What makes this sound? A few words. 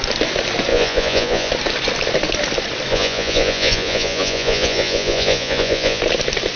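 rain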